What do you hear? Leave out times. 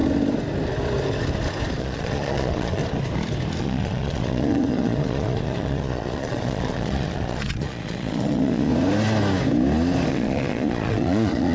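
Dirt bike engine on an enduro trail, heard on board, revving up and down repeatedly under throttle, with a few sharp knocks as the bike goes over rough ground.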